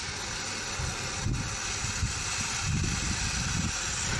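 MAPP gas brazing torch burning with a steady hiss while it heats the brazed copper pipe joints on an air-conditioner compressor to melt them free, with a few short low thuds, the loudest about a second in.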